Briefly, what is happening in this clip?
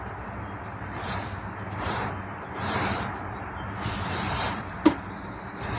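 Long-handled broom sweeping a wet stone patio.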